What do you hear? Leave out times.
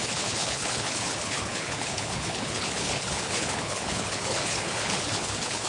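Sudden heavy downpour mixed with hail: a steady, dense hiss of rain pelting the ground, with a fine patter of hits throughout.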